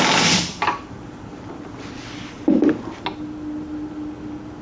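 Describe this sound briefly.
Impact wrench hammering on the pinion nut of a Dodge 8¾-inch differential in short bursts.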